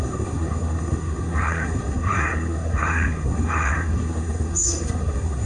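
A crow cawing four times in an even series, about two-thirds of a second apart, over a steady low rumble. A short high chirp follows about a second later.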